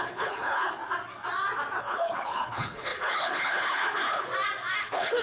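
Audience laughing and chuckling, many voices together, with some murmured talk among them.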